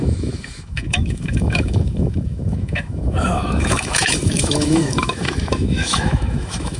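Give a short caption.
Water sloshing and trickling as a hand works in an icy tire stock tank, with a few sharp knocks and clicks along the way.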